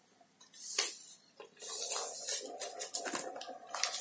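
Plastic-sleeved cross-stitch kit packets being handled and shifted, rustling and crinkling in short irregular spells, with a sharper crackle near the end.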